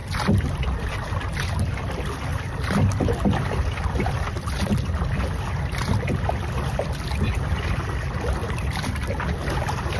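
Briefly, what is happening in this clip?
Single wooden paddle stroking the water beside a small wooden outrigger canoe, with water sloshing and wind on the microphone. A few sharp knocks stand out.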